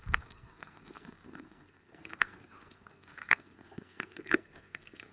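A carabao tearing at and chewing grass while standing hitched to the plow: irregular soft snaps and rustles a second or so apart.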